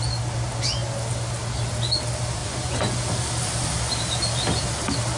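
Small finches giving short, faint, high chirps, scattered every second or so, with a few sharp clicks in the second half, over a steady low hum.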